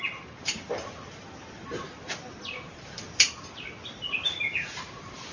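A songbird sings two short phrases of quick, falling notes, near the start and again about four and a half seconds in. Between them come a few sharp clicks of hand shears snipping stems; the loudest comes a little before three and a half seconds in.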